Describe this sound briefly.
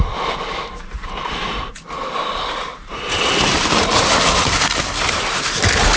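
Rummaging in a dumpster.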